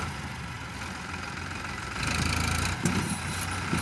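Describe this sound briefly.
Farmtrac Champion tractor's diesel engine running and revving, trying to pull out of deep mud. The engine note swells and falls in several surges.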